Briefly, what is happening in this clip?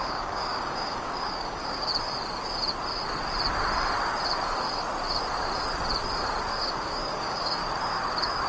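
Crickets chirping faintly at night.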